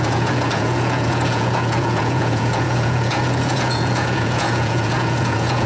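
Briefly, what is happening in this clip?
Hydraulic excavator's engine and hydraulics running steadily under load, working an NPK SV500 twin-cylinder crusher as its jaws close on reinforced concrete, with occasional faint cracks of breaking concrete.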